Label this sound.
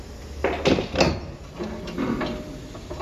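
hammer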